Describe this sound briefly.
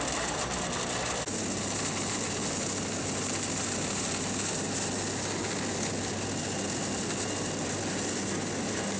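Light aircraft's engine and propeller drone heard inside the cabin, loud and steady with a low hum.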